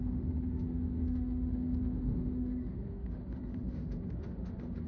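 Cabin noise of an Airbus A320-family airliner in its landing rollout: a heavy rumble of wheels and engines on the runway, with light rattles. A steady hum in it stops about two and a half seconds in and is replaced by a slightly higher hum.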